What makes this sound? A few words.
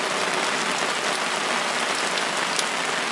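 rain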